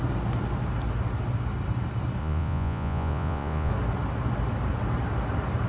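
Crickets chirping in a steady, unbroken high trill, two at slightly different pitches for the first half. A low steady hum and faint hiss run underneath.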